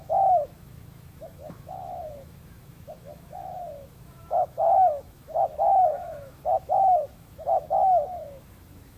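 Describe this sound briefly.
Spotted dove cooing.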